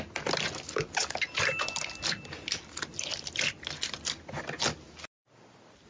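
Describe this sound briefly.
Hands squeezing and pressing slime, giving rapid, irregular wet clicks and pops.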